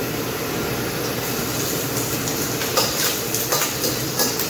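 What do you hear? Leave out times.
Commercial wok range: a steady roar of gas wok burners and running tap water.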